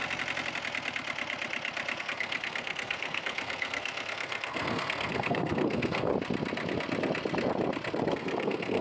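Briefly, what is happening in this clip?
Kubota B7000 compact tractor's small two-cylinder diesel engine running steadily with a fast, even clatter.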